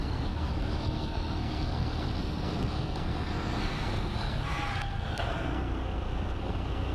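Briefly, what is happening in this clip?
Royal Enfield Himalayan single-cylinder engine running at highway speed, about 100 km/h, with heavy wind rush over the handlebar-mounted camera.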